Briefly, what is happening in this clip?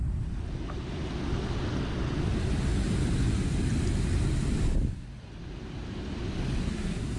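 Wind buffeting the microphone over the steady rush of water spilling over a low weir.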